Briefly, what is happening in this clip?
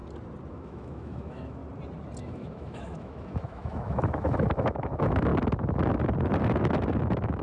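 Car moving at highway speed: a steady drone of engine and road noise inside the cabin.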